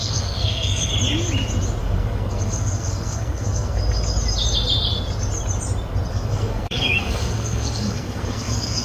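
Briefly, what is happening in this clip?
Birds chirping in short, repeated high phrases.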